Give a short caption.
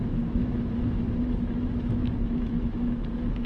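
Wind rushing over the microphone of a camera riding along on a moving bicycle, with a steady low hum from the ride.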